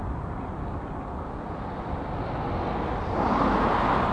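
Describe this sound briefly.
Road traffic: cars passing close by.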